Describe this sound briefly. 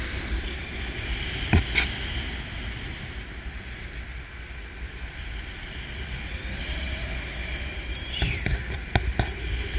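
Steady wind rushing over the camera microphone during a parachute descent: a low rumble with a few small knocks and rustles.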